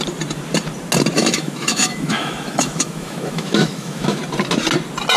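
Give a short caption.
Metal camp cookware clinking and knocking as it is unpacked and handled, in irregular clinks and clicks.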